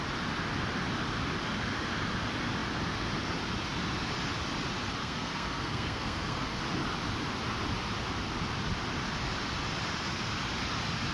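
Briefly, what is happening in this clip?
Floodwater rushing through the gates of a river barrage: a steady, unbroken rush of churning white water.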